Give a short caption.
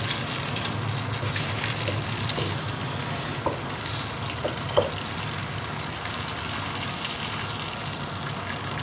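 Beaten eggs frying in hot oil in a metal pot.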